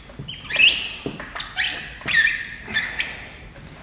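Film squeegee dragged in short strokes over wet paint protection film, giving a series of high squeaks about two a second as it pushes the remaining slip solution out from under the film.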